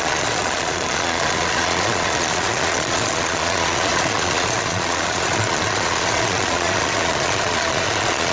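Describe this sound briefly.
Tractor engine running steadily, driving a pumpkin seed harvester that crushes the pumpkins fed into it. The result is a continuous mechanical drone with a faint steady whine, broken by a couple of brief knocks.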